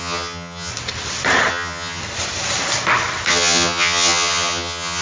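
Two Norfolk terriers ripping and nosing into cardboard boxes on a hard floor: rustling and tearing of cardboard and packaging, with a few sharp knocks, the loudest a little under one and a half seconds in.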